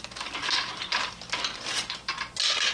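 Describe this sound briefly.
HDPE plastic pop bottle caps clattering against each other as they are handled, in irregular bursts of rattling clicks.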